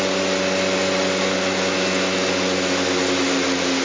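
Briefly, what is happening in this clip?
Turboprop engines and propellers of a de Havilland DHC-6 Twin Otter, heard inside the cabin, running with a steady blend of several tones on final approach.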